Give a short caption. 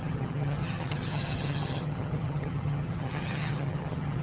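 Boat motor running steadily with a low hum while the boat follows a hooked fish, with two brief high hisses over it.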